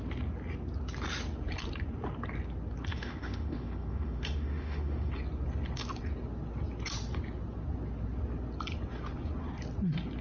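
A person biting and chewing a mouthful of breakfast burrito close to the microphone, with scattered small wet clicks and crunches of the bite. Near the end comes one short low voiced sound from the eater's throat.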